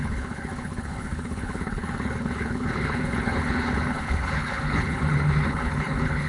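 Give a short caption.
Trail motorcycle engine running steadily at low revs.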